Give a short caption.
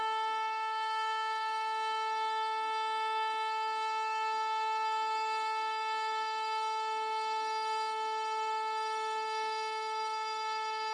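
ASC T-121 outdoor warning siren sounding its steady alert signal, one unbroken tone at a constant pitch. It is stuck running long past its usual one-minute test because it missed the cancel tones.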